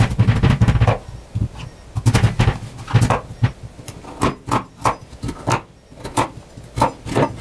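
Kitchen knife cutting the skin off pumpkin pieces on a wooden cutting board: a string of irregular knocks as the blade strikes the board.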